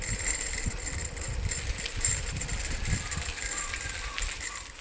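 Bicycle riding over a dirt lane: the tyres rolling on dirt and dry leaves with a light rattle, and wind rushing unevenly over the phone's microphone.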